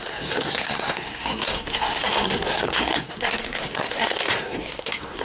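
Brown paper bag crinkling and rustling in irregular bursts as it is handled and opened.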